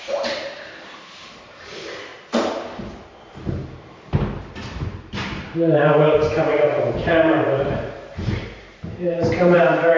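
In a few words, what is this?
plastering trowel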